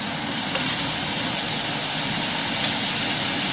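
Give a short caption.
Chicken and asparagus sizzling in a frying pan as they are stir-fried, with a few sharp clicks of the spatula against the pan, over a steady low hum.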